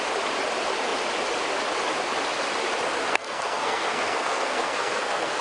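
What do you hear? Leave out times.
Shallow stream rushing and splashing over rocks in a steady wash of water.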